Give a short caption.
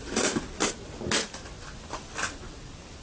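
A quick run of about six light clicks and clacks from hands handling small objects on a table.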